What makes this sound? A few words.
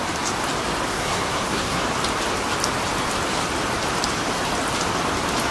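rain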